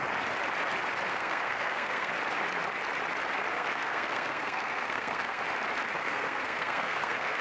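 A large concert-hall audience applauding steadily, a dense wash of clapping at an even level.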